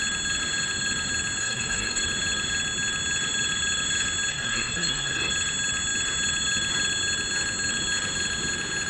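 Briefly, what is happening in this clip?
Railway level-crossing warning bell ringing continuously while the wagons of a freight train roll past with a steady rumble.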